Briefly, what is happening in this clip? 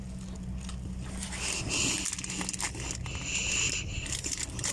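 Paper wrapper crinkling and rustling in irregular short bursts as a wrapped sandwich is handled, over a low steady hum.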